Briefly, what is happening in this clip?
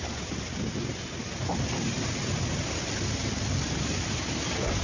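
Steady rumble and rushing noise of a fishing trawler under way: the boat's engine and churning sea water at the stern.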